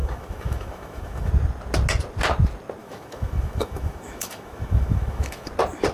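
Handling noise from wiring work: hands moving wire and small hand tools such as wire cutters about a tabletop, giving low dull bumps and a scatter of sharp clicks, a cluster about one and a half seconds in and more near the end.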